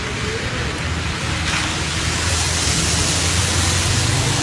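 Steady hiss of rain during a night thunderstorm, growing a little brighter and louder about one and a half seconds in, with a low rumble swelling under it through the middle.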